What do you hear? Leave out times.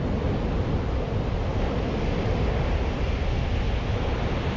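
Steady rush of surf breaking and washing up the beach, with wind buffeting the microphone.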